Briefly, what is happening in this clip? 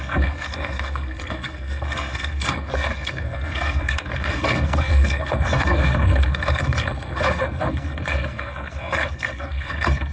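Laser dinghy's hull driving through choppy water: a steady rush of water and spray slapping at the bow, with wind buffeting the deck-mounted camera's microphone.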